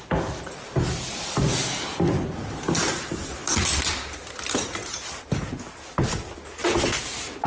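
Footsteps on a debris-strewn floor, about one and a half steps a second, with a louder, longer crunch about three seconds in.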